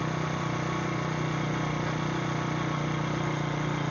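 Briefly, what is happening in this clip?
Engine of a moving vehicle running steadily on a rough mountain road.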